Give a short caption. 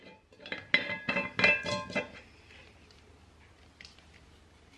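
Kitchen counter handling sounds: a foil bag rustling as brown granules are poured from it into a glass jar.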